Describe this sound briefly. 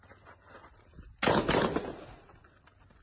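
Rifle shots in quick pairs.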